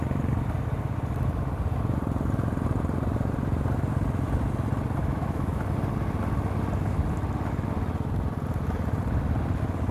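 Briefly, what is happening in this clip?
Royal Enfield motorcycle engine running steadily under way, heard from on the bike, with a close, even thumping drone as it climbs a mountain road.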